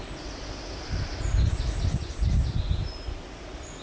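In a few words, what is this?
bird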